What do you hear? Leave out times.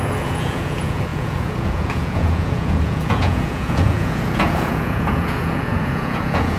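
Airbus A320neo's Pratt & Whitney geared turbofan engines running at taxi power: a steady rumble with a thin high whine.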